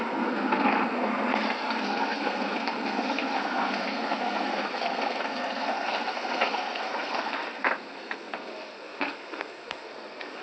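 Water rushing and splashing inside a homemade plastic-bucket room cooler. It stops about seven and a half seconds in, and a few sharp plastic clicks and knocks follow, the loudest near the end.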